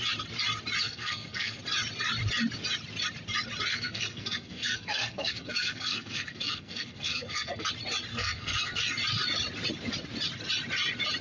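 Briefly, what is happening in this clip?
Passenger rail coach rattling and clattering while the train runs.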